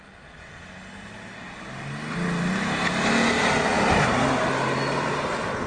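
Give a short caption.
BMW E39 525d's straight-six turbodiesel engine on its stock exhaust, the car driving past several times, each pass swelling and fading away.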